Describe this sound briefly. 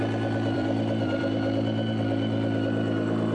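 Switzer-tuned Nissan GT-R's twin-turbo V6 idling steadily, a loud, even exhaust note at constant pitch.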